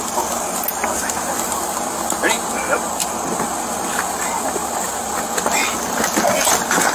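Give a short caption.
Body-camera audio of indistinct voices over a running vehicle engine, with scattered clicks and knocks.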